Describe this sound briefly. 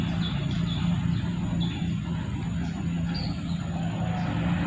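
A steady low drone, like an engine running, throughout.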